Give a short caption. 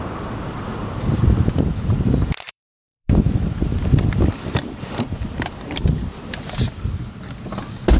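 Road traffic passing, the noise swelling and fading as vehicles go by, with abrupt breaks where the recording cuts.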